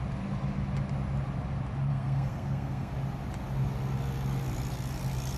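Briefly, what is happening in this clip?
Steady low hum of distant road traffic, with faint short high chirps scattered over it.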